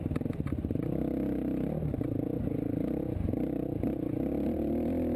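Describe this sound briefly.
Honda 450 dirt bike's single-cylinder four-stroke engine running hard, its revs rising and falling over and over with the throttle, heard from an onboard action camera. Rattling and knocking from the bike run through it.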